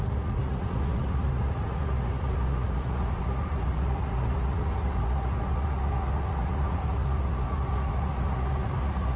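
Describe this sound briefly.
DAF truck's diesel engine and tyres heard inside the cab while driving: a steady low drone with a faint whine that drifts slightly in pitch.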